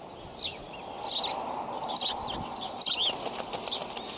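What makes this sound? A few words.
birds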